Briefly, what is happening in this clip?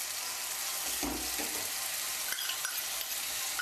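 A wet spice paste sizzles steadily in hot oil in a nonstick kadai. A black spatula stirs it and scrapes across the pan several times.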